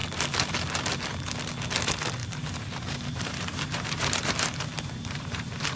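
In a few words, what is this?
plastic bag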